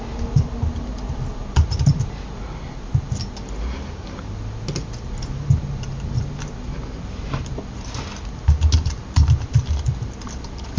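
Typing on a computer keyboard: scattered single keystrokes, with a quick run of keys about eight and a half seconds in.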